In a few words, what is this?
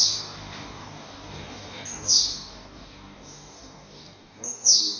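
songbird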